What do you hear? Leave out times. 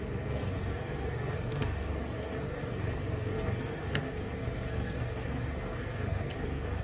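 Broth boiling hard in a frying pan over a gas burner: a steady low rumble with bubbling, and a ladle clinking lightly against the pan a few times.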